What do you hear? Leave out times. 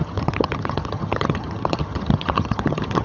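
Steady rain, with many irregular ticks of drops striking close by.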